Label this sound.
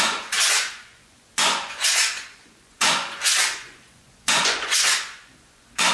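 airsoft pistol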